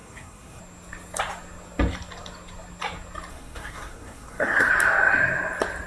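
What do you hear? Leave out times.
A trading card being handled and slid into a clear plastic sleeve and holder: soft plastic clicks and taps.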